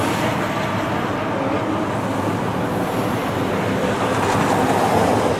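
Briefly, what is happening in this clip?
Road traffic noise: a steady hum of vehicles on a wide road.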